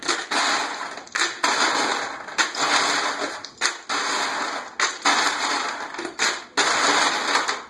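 Ice cubes clattering in repeated bursts, roughly one a second, as handfuls are grabbed from a freezer ice bin and dropped into a plastic pitcher.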